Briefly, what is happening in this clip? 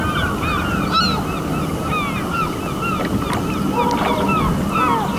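A faint, dense chorus of many birds calling together, with short overlapping calls running on steadily throughout.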